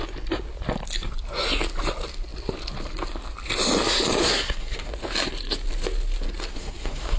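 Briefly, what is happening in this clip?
Close-miked crunching and chewing of crispy deep-fried chicken batter, with crackling as the battered pieces are torn apart by hand. The crunches come irregularly.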